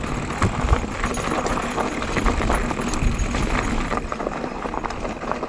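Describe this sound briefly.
Mountain bike rolling down a rocky dirt trail: tyres crunching over gravel and loose stones, with the bike rattling and knocking over bumps, a few heavier thumps among them.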